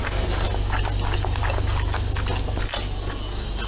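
A person slurping up a mouthful of noodles at the start, then chewing with many small wet mouth clicks.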